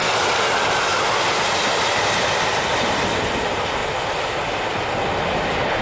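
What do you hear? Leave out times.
Freight wagons rolling past close by on a curve of the electrified Gotthard line, with steady wheel-on-rail rumble, clatter over the rail joints and some wheel squeal.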